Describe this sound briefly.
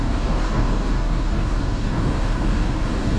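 Airbus H130 helicopter in cruise flight, heard from inside the cabin: a loud, steady drone of rotor and engine, heaviest at the low end, with a few faint steady whines above it.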